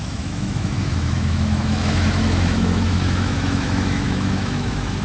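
A motor vehicle's engine passing by: a steady low engine sound that swells to its loudest about two seconds in and then eases off.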